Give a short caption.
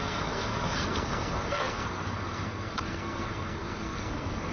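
Road traffic on a highway.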